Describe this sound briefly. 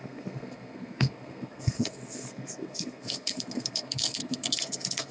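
Foil wrapper of a trading-card pack being crinkled and torn open by hand.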